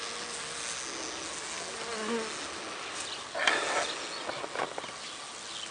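Honeybees buzzing around an opened hive, a steady hum with one bee passing close about two seconds in; the bees are agitated. A brief rustling noise about three and a half seconds in.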